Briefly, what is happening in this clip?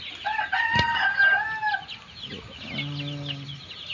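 A flock of chicks peeping continuously, many short high chirps overlapping, with some clucking from caged chickens.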